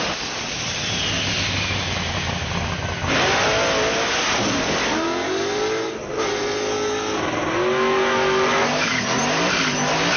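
High-performance car engines revving hard, their pitch climbing and dropping with each rev, with loud exhaust noise and tyre squeal. The sound is several clips cut together, changing abruptly twice.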